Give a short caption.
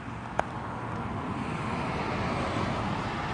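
A road vehicle driving past.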